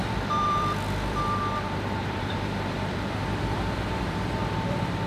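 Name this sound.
forklift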